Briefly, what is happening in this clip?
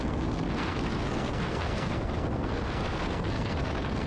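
Heavy wind buffeting on the microphone of a motorcycle ridden at highway speed, with the bike's engine and tyre noise running steadily underneath.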